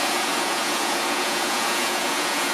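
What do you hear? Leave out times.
Vacmaster VQ607SFD stainless steel wet/dry shop vacuum running steadily as its floor nozzle is pushed over a carpet runner.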